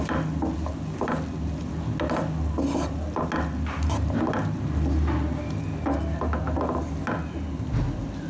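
Wooden spatula stirring chickpea and tomato curry in a nonstick frying pan, scraping and clacking irregularly against the pan over a faint sizzle.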